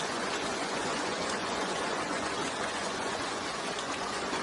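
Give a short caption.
Steady rain falling, an even, unbroken hiss that neither builds nor fades.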